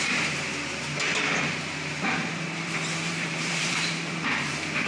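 Hitachi excavator's diesel engine running with a steady hum while its demolition clamp attachment works the trash, with sharp knocks and clanks about once a second, the loudest about a second in.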